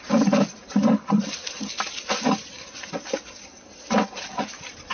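Footsteps crunching and rustling through dry leaf litter and undergrowth, in an uneven walking rhythm.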